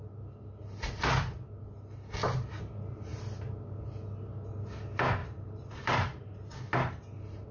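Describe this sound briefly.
Chinese cleaver chopping carrot on a cutting board: about ten separate sharp knocks at an unhurried, uneven pace. A steady low hum runs underneath.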